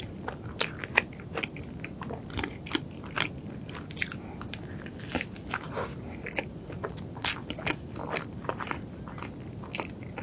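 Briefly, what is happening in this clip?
Biting into and chewing a flaky, cream-filled strawberry pastry, with crisp crust crackling and crunching.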